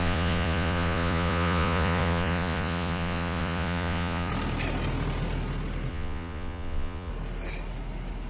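SANY excavator's four-cylinder Isuzu diesel engine running steadily at idle, heard close at the open engine bay, with a loud rushing hiss over it that fades about four and a half seconds in as the engine becomes more distant.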